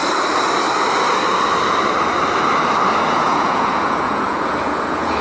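Jet engines of a rear-engined McDonnell Douglas DC-9-family airliner passing low overhead on landing approach with gear down: a loud, steady rush of jet noise that eases slightly near the end.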